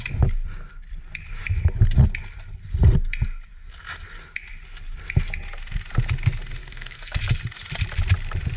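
Irregular knocks, clicks and scraping with rustling, the sound of the camera and gear being handled and moved about.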